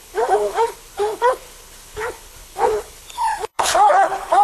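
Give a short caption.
Hunting hounds baying, a steady series of drawn-out, bending bawls.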